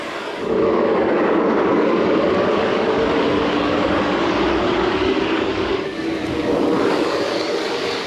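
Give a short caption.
Lionel O gauge passenger train running at high speed on three-rail track.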